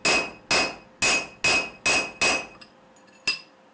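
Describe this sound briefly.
Blacksmith's hand hammer striking hot steel on an anvil, forging a small nail from round bar.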